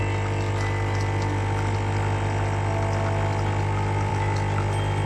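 L'OR capsule coffee machine's pump running with a steady, even buzz while it brews a shot of coffee into a cup.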